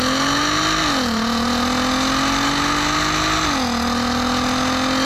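Naturally aspirated 3.2-litre VR6 engine of a 2008 Mk5 Volkswagen Golf R32 accelerating, heard close to its twin exhaust tips. The pitch climbs, drops at a quick DSG upshift about half a second in, climbs again, and drops at a second upshift near three and a half seconds in.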